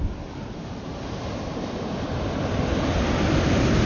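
Ocean surf washing in under the pier and breaking around the pilings, building steadily louder, with wind buffeting the microphone.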